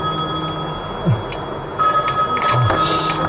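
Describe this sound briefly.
A steady high-pitched ringing tone of several pitches over a low hum.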